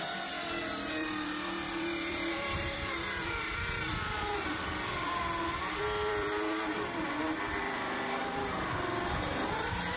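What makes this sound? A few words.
circular saw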